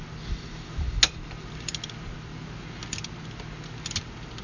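Ratchet wrench clicking in short runs, about once a second, as its socket works the 3/4-inch hold-down bolts of a Jacobs engine brake on a Detroit Diesel 6V92, with light metal clinks. A steady low hum runs underneath.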